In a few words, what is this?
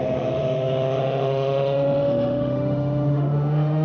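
car engine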